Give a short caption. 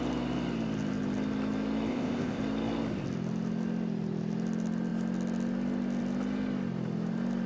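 Snowmobile engine running steadily under way.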